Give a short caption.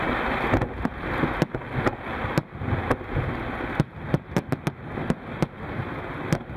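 Fireworks display: a dense run of shell bursts and crackling bangs over a steady rushing hiss.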